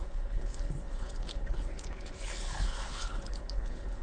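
Silicone spatula mashing and stirring soft cream cheese and browned butter in a stainless steel bowl: wet squishing with scattered light scrapes against the metal, over a steady low hum.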